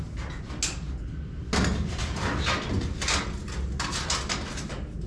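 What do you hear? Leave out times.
Hand work on a car's sheet-metal roof while a cut line is marked and taped across it: a run of short scrapes and rubs with a few light knocks.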